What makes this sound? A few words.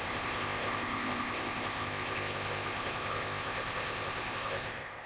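diesel engine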